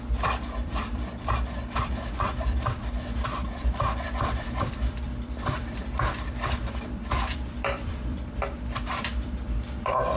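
Chef's knife slicing cooked beef on a wooden cutting board: a run of short knife strokes against the board, about two a second.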